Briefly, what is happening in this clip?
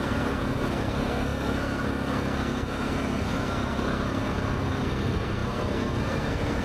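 ATV engine running at a steady cruising speed, its pitch shifting a little now and then, with tyre noise from the gravel road underneath.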